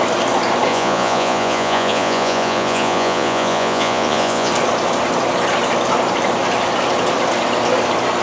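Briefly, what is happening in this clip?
Aquarium water trickling and bubbling steadily, with many small drip-like ticks over it.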